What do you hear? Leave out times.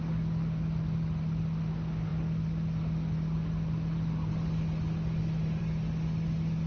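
A jet ski's engine running at a steady pitch under a constant rush of wind and water noise.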